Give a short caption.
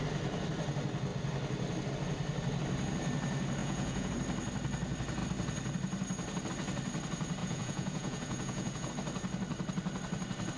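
Boeing Chinook HC4 tandem-rotor helicopter taxiing on the ground with both rotors turning: a loud, steady, fast rotor beat with a thin, steady high whine above it.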